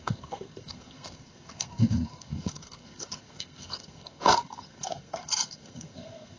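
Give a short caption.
Water-soaked fired clay pot pieces being bitten and chewed.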